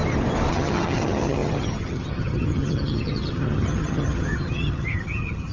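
Outdoor street ambience: a steady low traffic hum that swells briefly about half a second in, with small birds chirping in short calls through the second half.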